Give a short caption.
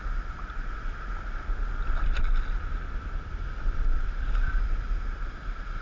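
Water lapping and sloshing close to the microphone, with a low wind rumble on a head-mounted camera.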